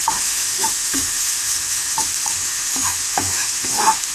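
Sliced garlic sizzling in a little hot oil in a nonstick frying pan, with a steady high hiss, while a spatula stirs and scrapes it in short, irregular strokes about every half second. The garlic is being fried until golden.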